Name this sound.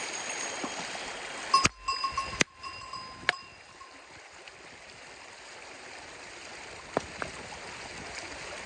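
rock hammer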